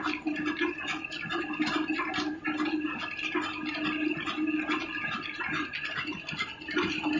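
Two old 18 HP stationary diesel engines running steadily and driving a wheat flour mill through flat belts and pulleys: a continuous, fast, rhythmic mechanical clatter with a steady hum underneath.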